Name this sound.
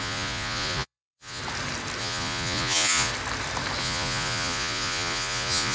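utensil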